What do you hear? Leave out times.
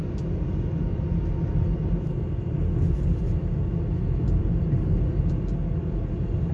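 Steady low rumble of engine and tyres heard from inside a car's cabin while it drives along the highway.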